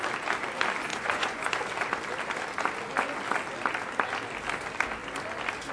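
Audience applause, many hands clapping, slowly thinning out and growing quieter.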